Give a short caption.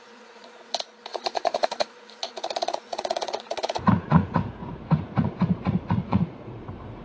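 Kitchen knife slicing lemon peel thinly on a cutting board: quick, irregular clicks of the blade striking the board.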